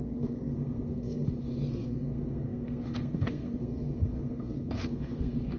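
Metal serving spoon scraping and clicking against a glass baking dish while scooping out taco bake, a few soft clicks among quiet scraping, over a steady low hum.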